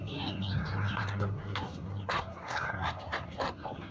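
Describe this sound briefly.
Barnyard fowl clucking and calling on and off.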